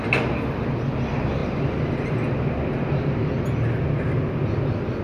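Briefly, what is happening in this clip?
Road traffic.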